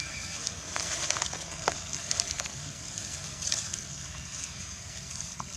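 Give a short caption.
Outdoor ambience.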